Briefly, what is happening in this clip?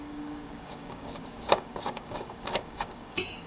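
Screwdriver turning screws out of a finned metal heatsink: irregular small metallic clicks and scrapes, a dozen or more scattered through.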